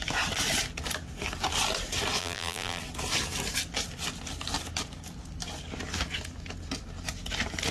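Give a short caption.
Clear plastic pocket of a cash budget binder crinkling and rustling.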